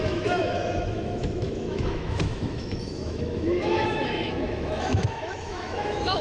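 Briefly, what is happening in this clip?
Basketball game play in a large gymnasium: a ball bouncing on the hardwood, with voices calling out around the court.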